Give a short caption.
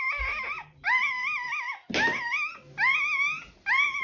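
Four-day-old German Shorthaired Pointer puppy crying: a quick series of high squeals, each rising in pitch.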